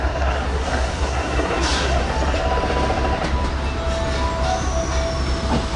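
Electric train passing at speed through a station, a loud, steady rush and rumble of wheels on the rails with a few thin steady tones above it.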